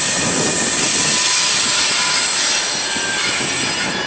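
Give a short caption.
Locomotive-hauled passenger train rolling slowly along the station track, its wheels squealing in long, drawn-out tones that glide slowly up and down in pitch over a steady rumble of the coaches.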